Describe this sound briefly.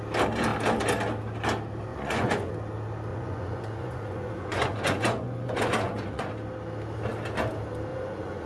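Hydraulic excavator's diesel engine running steadily with a steady whine, and sharp knocks and clanks coming irregularly as the machine works.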